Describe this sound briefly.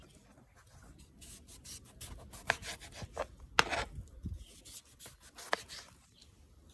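A knife cutting unripe papaya on a plastic cutting board: irregular sharp knocks of the blade against the board, with scraping and rubbing between them.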